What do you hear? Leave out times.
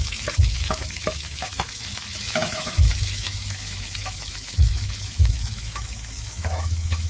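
Shredded vegetables hitting hot oil in a frying pan and sizzling loudly.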